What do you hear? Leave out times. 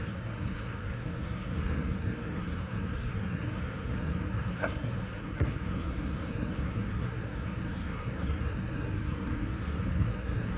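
A basketball bouncing on a hard outdoor court.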